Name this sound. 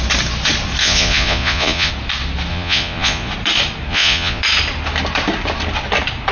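sand tamping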